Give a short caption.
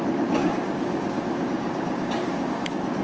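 JR East 719 series electric trains standing at the platform, their onboard equipment giving a steady low hum.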